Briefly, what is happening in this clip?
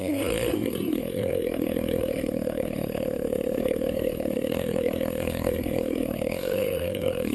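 Dirt bike engine running hard on a rough trail.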